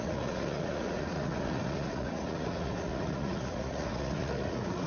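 Norfolk Southern mixed freight train of boxcars, tank cars and covered hoppers rolling past close by: a loud, steady rumble of steel wheels on rail.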